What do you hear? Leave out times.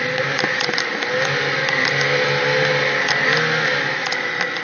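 Snowmobile engine running hard through deep snow, its pitch rising and falling as the throttle is worked, with a steady whine over it and scattered sharp ticks.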